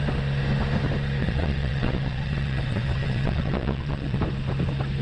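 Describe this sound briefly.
Motorcycle engine running at a steady cruising speed, heard from the rider's seat with wind noise on the microphone.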